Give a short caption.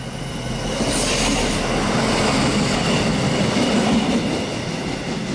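Passenger multiple-unit train passing close by along the station track.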